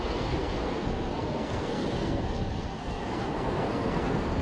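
Dense, steady rushing of surf and wind on the microphone, mixed with the rapid clicking of a fly reel held close by while a hooked fish is fought.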